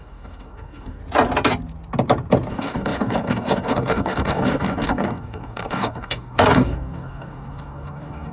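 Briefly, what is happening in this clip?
Hand tool working on metal inside a 1957 Plymouth Sport Suburban's steel tailgate to free the window crank.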